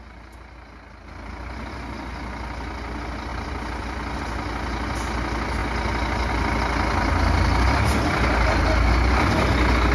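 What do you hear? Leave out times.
Scania P230 truck's diesel engine idling steadily.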